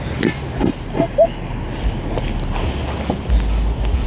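A few soft knocks, then a brief high little vocal sound from a toddler about one and a half seconds in, with low wind rumble on the microphone near the end.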